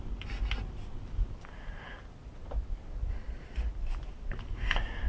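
Low, uneven wind rumble on the microphone, with scattered light clicks and short rubbing sounds from hands handling the rifle and scope. The handling sounds are busiest at the start and again just before the end.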